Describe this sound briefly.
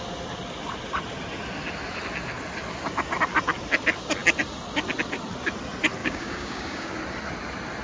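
Mallard ducks quacking.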